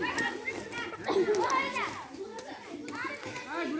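Children's voices chattering and calling out over one another, with a louder call just over a second in.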